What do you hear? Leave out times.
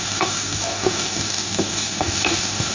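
Chopped onion and garlic sizzling in hot peanut oil in a frying pan, stirred with a wooden utensil that taps against the pan now and then. They are being softened until soft and brown.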